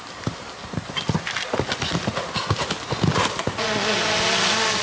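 A ridden pony's hoofbeats, coming faster and louder for about three seconds. Near the end the wavering buzz of a camera drone's propellers sets in.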